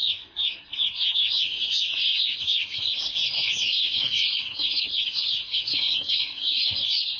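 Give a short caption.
A flock of young meat chicks peeping constantly, with many short, shrill peeps overlapping into one unbroken chorus.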